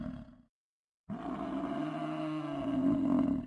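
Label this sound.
animal roar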